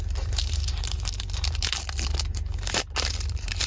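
Foil trading-card booster pack being torn open and crinkled by hand: a run of crackling rips, with a sharp snap at the end as the wrapper comes apart. Underneath is the steady low hum of the truck's engine idling.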